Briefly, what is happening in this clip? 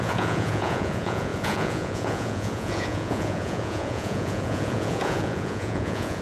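A knife or cleaver knocking sharply and irregularly on a cutting board while a stingray is cut up, over a steady low hum.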